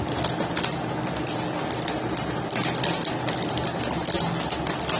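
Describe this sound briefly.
Plastic packaging crinkling and clicking as hands handle and open it.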